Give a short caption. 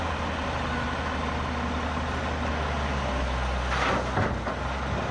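Diesel engines of wheel loaders and an articulated dump truck running steadily under load.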